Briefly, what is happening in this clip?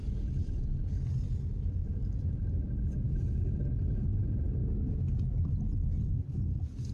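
Citroen C3 Aircross driving on the road: a steady, loud low rumble of engine and road noise.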